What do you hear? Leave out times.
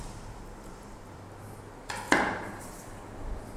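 Three sharp knocks.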